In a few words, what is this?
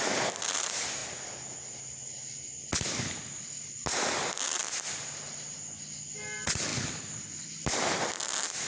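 firework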